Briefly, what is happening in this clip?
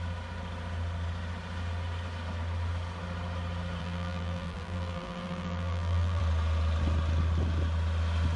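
Komatsu D31 crawler bulldozer's diesel engine running under load as it pushes wet dirt, its level swelling and easing.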